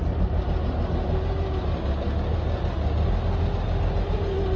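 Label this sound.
motor grader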